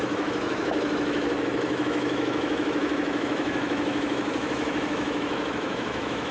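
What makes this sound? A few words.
road traffic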